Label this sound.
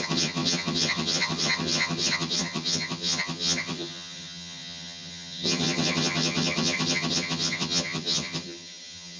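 model steam engine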